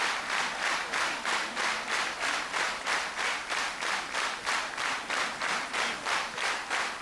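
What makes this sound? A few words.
audience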